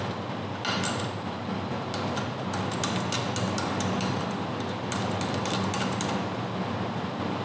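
Small metallic clicks and ticks as a metal circular cable connector is pushed onto its socket and its threaded coupling ring is screwed tight by hand. The clicks come irregularly from about a second in until about six seconds in, with a slightly louder click near the start.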